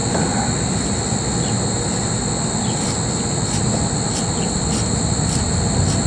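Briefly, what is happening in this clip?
Steady high-pitched insect drone over a low background hum, with faint light clicks and ticks of hands working wire connections at a contactor in an open sheet-metal electrical panel.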